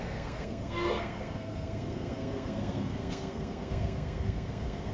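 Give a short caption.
City street traffic.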